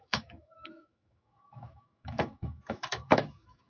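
A sharp click, then a scatter of knocks and clicks from about two seconds in, from hands handling tools and parts on a workbench around an opened amplifier.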